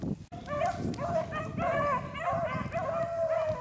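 A pack of beagles baying in long, drawn-out notes, several dogs overlapping, starting about half a second in: the hounds opening on a rabbit they have just jumped.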